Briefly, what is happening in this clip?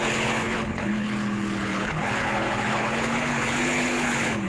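Pontiac Firebird race car's V8 engine at racing speed, heard from inside the stripped cockpit. The engine note climbs steadily under throttle and falls off sharply a few times as the driver lifts, brakes and shifts for corners.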